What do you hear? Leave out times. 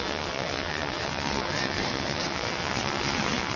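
Water pouring and splashing over rocks in a small waterfall into a pool, a loud, steady rush.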